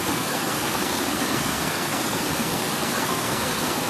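Steady rush of a large waterfall and the white-water rapids below it, water pouring over and between rocks.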